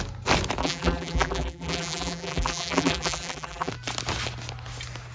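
Plastic zip-top bags crinkling and rustling as they are handled, in irregular crackles that are loudest at the start, over a steady low hum.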